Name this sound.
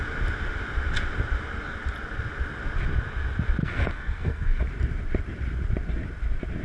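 wind noise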